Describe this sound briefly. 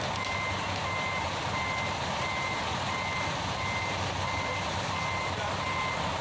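Concrete mixer truck's engine running steadily during the pour.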